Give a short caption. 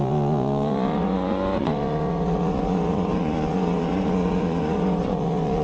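Aprilia Tuono V4 1100's V4 engine heard onboard while riding, with wind rush underneath.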